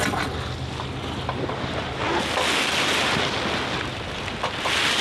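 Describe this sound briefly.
Wind buffeting the microphone and sea noise on the deck of a sailboat under way.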